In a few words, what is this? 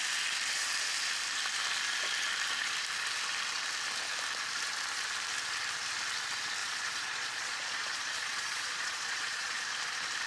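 frying food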